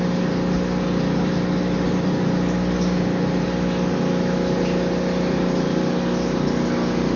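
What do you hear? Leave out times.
Aquarium pump and filter running: a steady electric hum with several tones over a hiss of moving water.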